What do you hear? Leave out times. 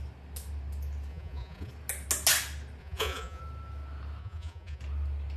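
A small plastic yogurt cup being opened.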